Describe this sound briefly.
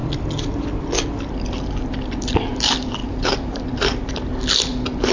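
Person eating deep-fried chicken: chewing with many sharp, crisp crunches scattered throughout and now and then a louder bite.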